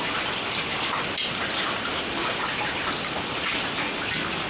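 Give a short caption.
Steady low hiss of a quiet room with a few faint scattered clicks.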